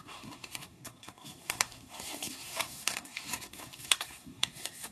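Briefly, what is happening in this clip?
Sheet of origami paper being unfolded and creased by hand: irregular crisp crackles and rustles as the paper flexes and the folds are pressed down.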